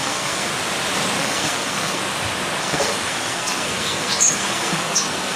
Cape Tribulation, QLD, Australia - myall beach in the morning
by the edge of the thick, spindly coastal vegetation.
recorded with an AT BP4025 into an Olympus LS-100.